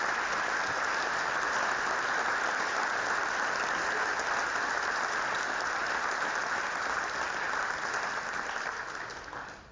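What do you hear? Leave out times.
Large audience applauding.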